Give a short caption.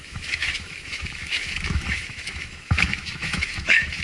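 Mountain bike rattling and clattering as it rolls down a rocky trail, with irregular knocks as the tyres hit stones, picked up by a camera riding along on the bike or rider.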